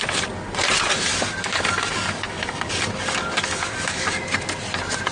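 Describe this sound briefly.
A sheet of paper being handled and smoothed flat over fabric.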